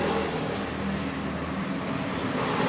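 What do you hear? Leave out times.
A motor vehicle passing by.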